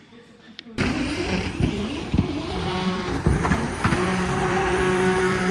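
A drift car's engine revving hard at a drift competition, its pitch rising and falling repeatedly as it slides. It cuts in suddenly about half a second in, after a near-quiet start.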